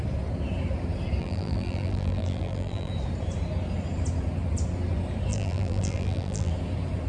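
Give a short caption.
Steady low rumble of traffic on the road bridge overhead.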